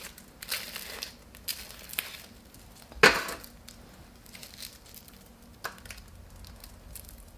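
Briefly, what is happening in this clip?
Food-preparation handling noises.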